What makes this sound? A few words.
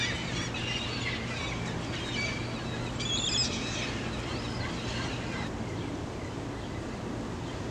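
gull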